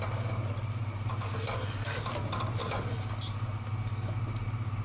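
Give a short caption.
A silicone skimmer stirring and scooping through a pot of boiling water, lifting out blanched asparagus and spinach, with scattered sharp knocks and splashes against the stainless steel pot.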